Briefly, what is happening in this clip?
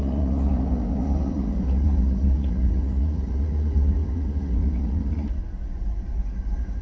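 Car driving slowly, heard from inside the cabin: a steady engine hum over a heavy low road rumble.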